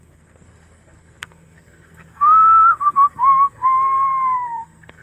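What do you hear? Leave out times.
A person whistling.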